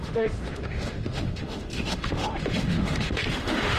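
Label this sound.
footsteps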